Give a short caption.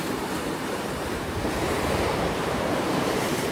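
Sea surf breaking and washing over rocks along the shore.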